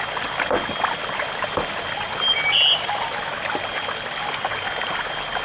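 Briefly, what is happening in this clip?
Kitchen knife slicing a block of palm sugar on a wooden cutting board: a few scattered knocks of the blade against the board.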